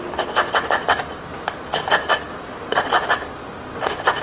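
Lime being rubbed over a Microplane grater for zest: short, sharp rasping scrapes in four quick runs of a few strokes each, roughly one run a second.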